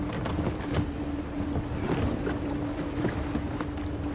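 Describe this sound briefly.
Boat motor running steadily under way, a constant hum with wind and irregular splashes of water.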